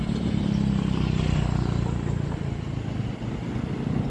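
Road traffic passing on a street: a vehicle's engine hum, loudest in the first two seconds, then easing off.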